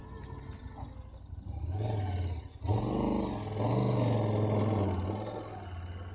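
KTM 1290 Super Adventure S's V-twin engine idling, then revved up three times in quick succession before settling back to idle, as the bike tries to pull itself out of soft ground it has sunk into.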